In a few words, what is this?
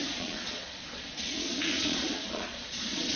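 faucet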